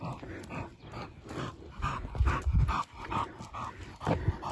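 A dog panting in quick, even breaths, about three a second, with a few low thumps on the microphone.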